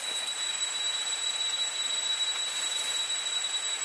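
Steady forest background: an even, high hiss with one constant high-pitched tone running through it, and a few faint ticks.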